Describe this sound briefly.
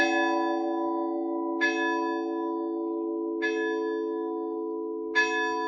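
Russian Orthodox church bells ringing a water-blessing perezvon (vodosvyatny perezvon).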